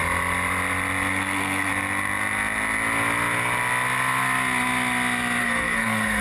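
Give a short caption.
BMW R1200S's flat-twin engine pulling hard at track speed, its pitch falling and rising several times as the revs change.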